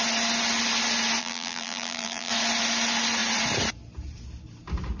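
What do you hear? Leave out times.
An electric power tool's motor runs steadily with a strong hiss and a low hum.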